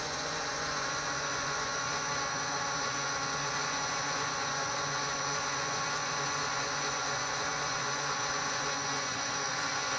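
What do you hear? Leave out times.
Quadcopter drone's electric motors and propellers whining steadily in flight, heard close from the drone's own camera.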